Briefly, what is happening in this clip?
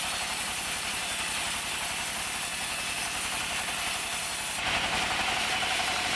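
Band sawmill running steadily while its blade saws a teak log, a constant machine hum with a whining tone.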